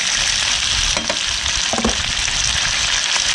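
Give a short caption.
Whiting fillets and capsicum sizzling in hot oil in a frying pan on a portable gas stove, a steady hiss with a few light knocks.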